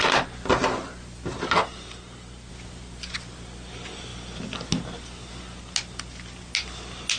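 The plastic case of a mini PC stick being handled and pressed shut: a few handling noises near the start, then four sharp clicks in the last two seconds as the case halves snap together. A faint low hum sits underneath.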